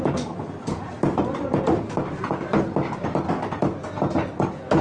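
Heavy meat cleaver chopping chicken on a thick wooden chopping block: quick, regular chops, about three a second.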